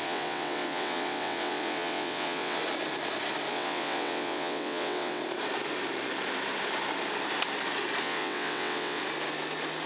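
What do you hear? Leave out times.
Nissan Patrol's diesel engine running steadily under load as the 4x4 is pulled through deep mud on its winch line.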